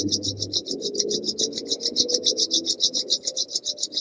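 Palms rubbing together, a soft, even rasping of about six strokes a second.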